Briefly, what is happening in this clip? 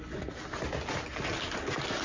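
Paper gift bag rustling and crinkling as it is handled by hand and a fabric drawstring pouch is pulled out.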